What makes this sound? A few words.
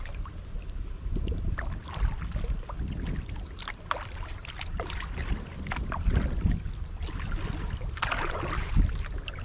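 kayak paddle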